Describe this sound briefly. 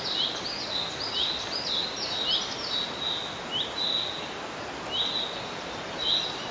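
Forest ambience: birds chirping over a soft steady background hiss.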